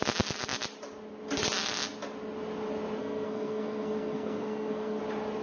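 Welder tack-welding a corner of thin sheet-metal body panel: the arc crackles for about a second, then a shorter burst follows about a second later, over a steady hum.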